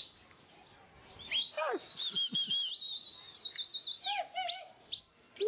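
A run of long, high human whistles. Each note rises quickly at the start, holds steady, then drops at the end, with a few short warbled whistles near the end. It is a pigeon keeper whistling to his flock while it is in flight.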